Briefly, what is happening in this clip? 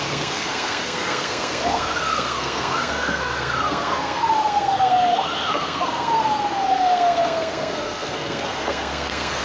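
Steady outdoor din of road traffic and a working excavator.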